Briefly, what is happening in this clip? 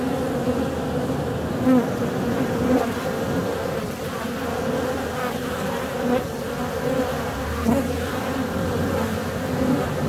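Many honeybees flying in and out at a hive entrance: a steady buzzing hum, swelling briefly now and then as single bees pass close.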